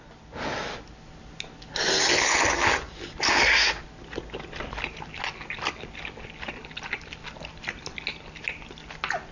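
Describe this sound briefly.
Close-miked eating of udon noodles in broth: several loud slurps of thick noodles, with chewing between them.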